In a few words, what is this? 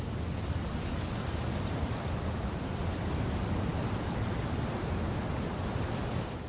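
noise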